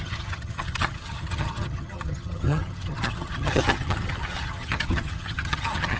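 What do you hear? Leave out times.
Seawater splashing and dripping from a mesh crab-bait bag, with many small clicks and knocks as crabs are shaken off it into a plastic bucket.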